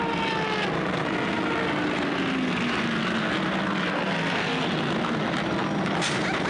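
Race car engines droning steadily in the pit lane, with several engine notes sliding slowly down in pitch over a few seconds. There is a sharp click near the end.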